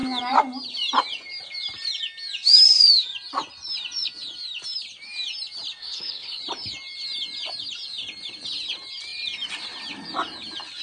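Chickens: a continuous stream of many high, short peeping chirps, with one louder call about two and a half seconds in.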